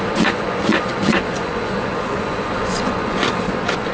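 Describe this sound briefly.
Kitchen knife slicing white radish on a wooden cutting board.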